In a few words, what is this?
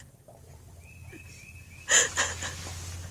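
dog splashing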